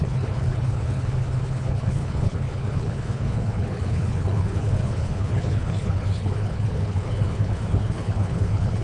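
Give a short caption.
Karosa B961 articulated city bus heard from inside the cabin while driving: a steady low engine drone with road and body noise.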